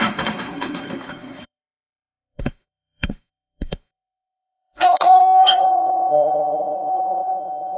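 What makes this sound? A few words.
doorbell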